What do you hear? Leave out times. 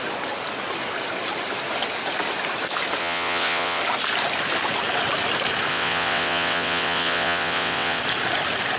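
Rainwater runoff streaming steadily over pavement and grass during a flash-flood downpour.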